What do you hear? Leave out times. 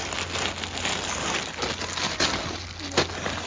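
Rustling, crinkling noise with scattered sharp clicks over a low steady hum.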